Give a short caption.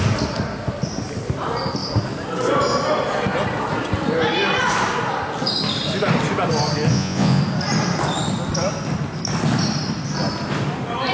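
Several basketballs bouncing on a hardwood gym floor, with many overlapping children's voices in the hall.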